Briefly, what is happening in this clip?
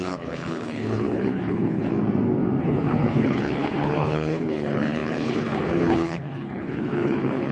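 Racing motorcycles at speed on a track, their engines revving hard, the pitch repeatedly climbing and falling as the riders accelerate, back off and shift gears.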